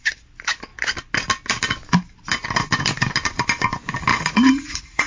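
Nalgene stainless steel water bottle and its lid being handled: a run of small clicks and metallic clinks, some with a brief ringing tone.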